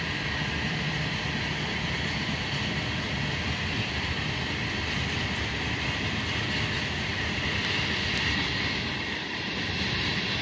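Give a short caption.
Freight train's cars rolling steadily past on the track.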